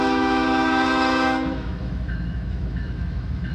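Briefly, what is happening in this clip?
Norfolk Southern diesel locomotive's multi-chime air horn blowing five blasts: two long, two short.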